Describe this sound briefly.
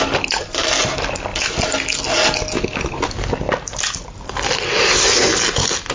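Close-miked chewing of a breaded, deep-fried Korean hot dog: crisp crunching and wet mouth clicks in a steady, uneven stream.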